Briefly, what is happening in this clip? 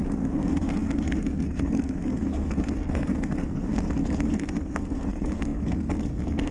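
Mountain bike on a fast downhill run: constant wind rush on the camera microphone with continuous rattling and knocking from the bike over the rough trail.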